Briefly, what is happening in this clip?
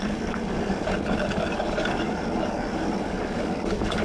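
Mountain bike, a Specialized Fuse 27.5+, rolling along a dirt trail: steady rumble of tyres and wind on the microphone, with scattered sharp rattles and knocks from the bike.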